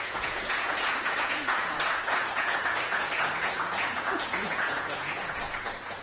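Audience applauding, a dense patter of many hands clapping that starts suddenly and dies away near the end.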